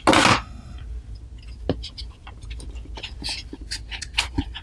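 A short rustle near the start, then faint, scattered clicks and taps of hands handling a small thermal camera attachment and its box, lifting the camera from its insert.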